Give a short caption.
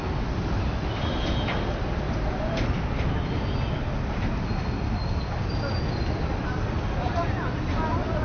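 Busy city street ambience.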